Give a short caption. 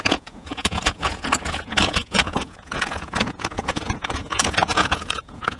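Plastic parts of a toy radio-controlled car being pried apart and handled: irregular clicks, scrapes and rattles of hard plastic.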